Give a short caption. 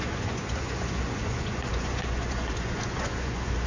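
Steady low hum of a passenger train standing at a station platform, its onboard equipment running, heard from inside the car, with a few faint clicks and rattles.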